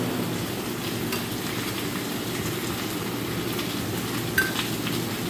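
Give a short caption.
Cream sauce simmering with a low, steady sizzle in a metal pan as seared chicken pieces are laid into it.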